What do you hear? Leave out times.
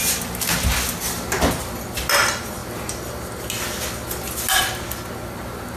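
Metal kitchen tongs clinking and scraping against a glass baking dish as slices of meat are picked out.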